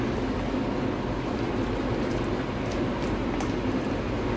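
A hand squishing and kneading thick gram-flour (besan) pakora batter with chopped onion in a plastic bowl, with a few faint clicks, over a steady background hum.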